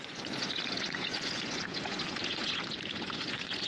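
Beer-battered rainbow runner frying in a pan over a campfire: a steady sizzle with fine crackling.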